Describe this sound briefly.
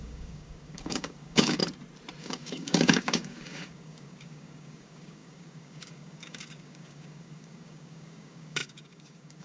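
Workbench handling clatter: tools and a die-cast aluminium pedal enclosure being picked up, set down and turned over.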